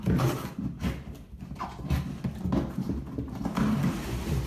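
Cardboard box being opened by hand: the end flap pulled open and the inner tray worked out, with scraping and rustling and several light knocks.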